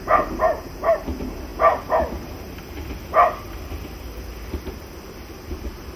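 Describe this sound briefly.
A dog barking, about a dozen sharp barks in short runs of two or three.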